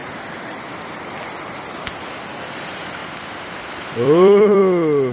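Steady rush of fast river water. Near the end, a man's long drawn-out "ooh" that rises then falls in pitch.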